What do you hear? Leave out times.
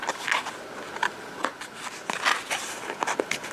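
Paper and adhesive liner crackling and rustling as the backing is picked at and peeled off double-sided adhesive tape on a piece of cardstock, with a few sharp clicks.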